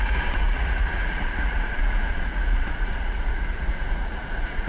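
Steady wind and rolling-wheel noise from a rider being pulled along a paved trail by a pair of harnessed huskies, with a low rumble and a few faint ticks.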